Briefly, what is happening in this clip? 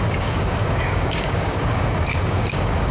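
A person chewing a mouthful of stir-fried chicken sundae close to the microphone.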